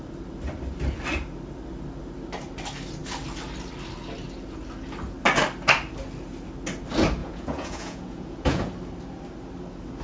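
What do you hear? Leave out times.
Kitchen counter handling sounds: scattered knocks and clinks of a bottle and cup being moved about.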